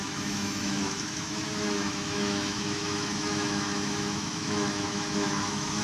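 Self-propelled forage harvester at work cutting grass for silage, running alongside a tractor and trailer: a steady machine drone with a constant hum of several tones.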